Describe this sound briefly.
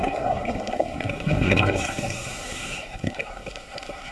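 Scuba diver breathing through a regulator, heard through an underwater camera housing.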